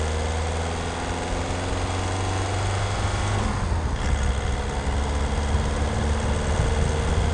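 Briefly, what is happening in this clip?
Skoda Octavia's 1.6 TDI (CAYC) four-cylinder diesel engine running under load, heard from under the bonnet as a steady drone.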